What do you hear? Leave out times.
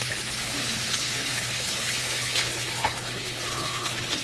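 Hot dogs sizzling in a frying pan on a portable gas camping stove: a steady crackling sizzle with many small pops.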